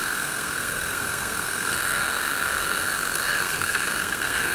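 LEGO boat motor, a small motor powered by one 1.5 V battery, running in the hand out of the water with a faint steady whine. It runs on without faltering: the old motor still works.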